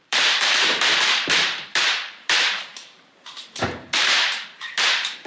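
Prop guns firing in a rapid, uneven string of about fifteen sharp reports, each with a short echo off a large hall.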